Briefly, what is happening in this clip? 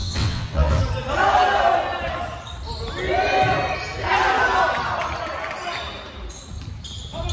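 Indoor volleyball rally: the ball being struck and hitting the hardwood floor, with players and spectators shouting throughout, echoing in a large gym.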